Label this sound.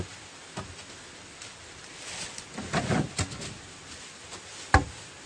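chopping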